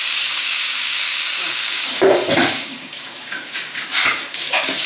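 Kitchen tap running steadily into a bowl of glass noodles (dangmyeon) to soak them, for about two seconds, stopping suddenly. Then a few sharp knocks and rustles of kitchen handling.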